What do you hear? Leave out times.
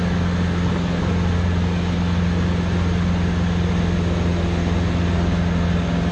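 Cessna 150's Continental O-200 four-cylinder piston engine and propeller running steadily at an unchanging pitch, heard from inside the small cockpit.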